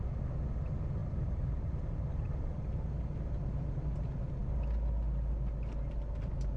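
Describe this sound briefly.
Semi truck's diesel engine heard from inside the cab, running steadily with a constant low drone.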